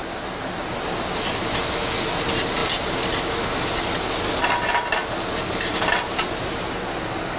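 Vegetables sizzling steadily as they sauté in oil in a stainless steel pan on a gas burner. A spoon stirs them, scraping and clicking against the pan a few times.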